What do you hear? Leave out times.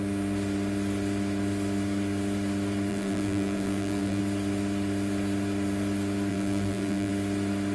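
Electric pottery wheel's motor humming steadily as the wheel spins, a low even hum that holds one pitch throughout.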